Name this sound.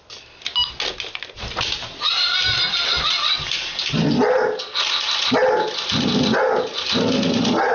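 dog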